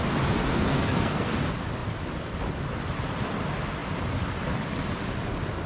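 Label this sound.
ocean waves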